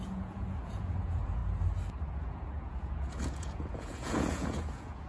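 A brief rustle about four and a half seconds in as a handful of raked dead lawn thatch is dropped into a woven garden waste bag, over a low steady rumble.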